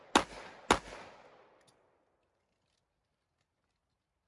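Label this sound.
pistol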